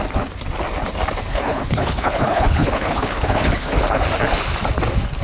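Mountain bike riding over a rough dirt singletrack: tyre noise with frequent clicks, knocks and rattles from the bike, over a constant low rumble.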